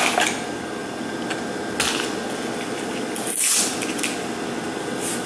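Small paper and plastic test-kit packaging being handled over quiet room tone: a faint click about two seconds in, and a short rustle, the loudest sound, a little after three and a half seconds.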